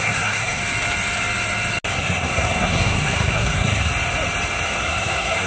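Steady background hiss with faint constant hum tones, briefly cutting out about two seconds in.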